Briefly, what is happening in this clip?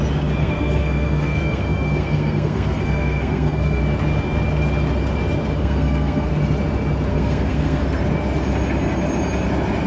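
Bucket-wheel excavator and its conveyors running.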